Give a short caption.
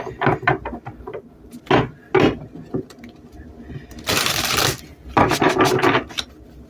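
A deck of oracle cards shuffled by hand.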